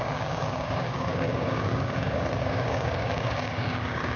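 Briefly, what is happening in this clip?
Avro Vulcan's four Rolls-Royce Olympus turbojets at takeoff power as the delta-wing bomber makes its takeoff run and climbs away: a loud, steady jet roar with a thin steady tone running through it.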